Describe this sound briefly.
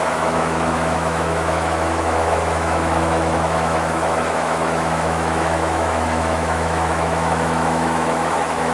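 Steady drone of a Goodyear blimp's piston engines and propellers, heard from inside the gondola cabin.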